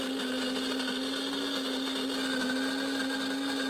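Electric burr coffee grinder grinding coffee beans: a loud, steady motor whine that cuts off abruptly at the very end as the grind finishes.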